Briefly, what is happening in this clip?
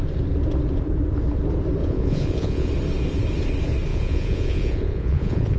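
Wind buffeting the microphone of a bike-mounted camera, mixed with the rumble and rattle of a mountain bike riding a dirt forest singletrack; a loud, steady noise throughout.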